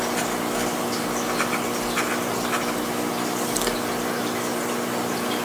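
A fountain pen's steel nib scratching faintly across paper in short strokes as lines and figures are written, over a steady low hum.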